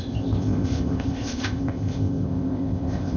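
Light knocks and rubbing of pine boards being moved on a wooden workbench, over a steady low hum. A few faint high chirps near the start.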